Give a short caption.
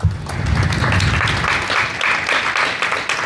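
Audience applauding.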